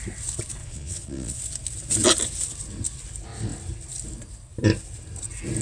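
Pigs grunting: a run of short, low grunts, with two louder, sharper sounds about one and a half and four and a half seconds in.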